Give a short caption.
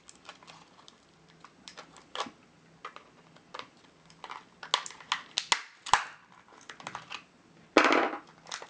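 Plastic case of a Lenovo 45N1025 laptop battery pack being pried open with a flathead screwdriver: irregular clicks, creaks and sharp snaps as the case clips and seams give, one louder crack well into it.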